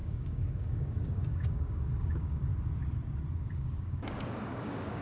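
Steady low road rumble inside a moving taxi's cabin. About four seconds in it breaks off abruptly and gives way to an even hiss of outdoor street traffic.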